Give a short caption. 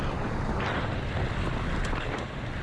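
Wind buffeting the microphone of an action camera on an electric fat bike coasting along a dirt trail. It makes a loud, steady low rumble, with a couple of brief knocks.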